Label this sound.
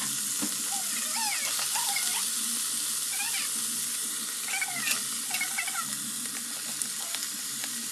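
frying food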